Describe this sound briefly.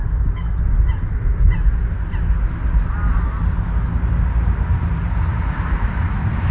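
Lakeside outdoor ambience.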